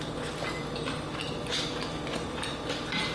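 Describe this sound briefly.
Close-up eating sounds: mussels and rice being chewed, with scattered light clicks of a small wooden spoon against a wooden rice bowl.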